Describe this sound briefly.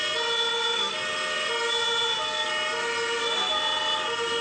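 German fire-engine two-tone siren (Martinshorn) sounding its steady alternating high-low tones, heard from inside the cab, with the truck's engine running underneath.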